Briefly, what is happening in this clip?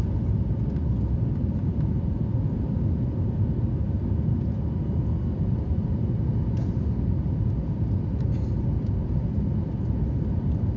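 Steady cabin noise of a Boeing 737 MAX 8 climbing after takeoff, heard from inside the cabin: its CFM LEAP-1B engines and the rush of air over the fuselage make a deep, even rumble, with a faint steady whine above it.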